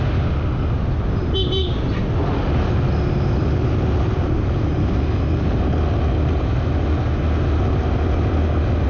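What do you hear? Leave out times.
Steady rumble of road traffic and a vehicle in motion.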